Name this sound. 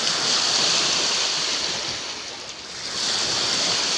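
lake waves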